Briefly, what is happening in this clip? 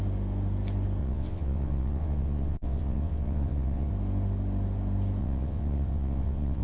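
Rustling, crinkly handling of cloth and embroidery thread with small clicks.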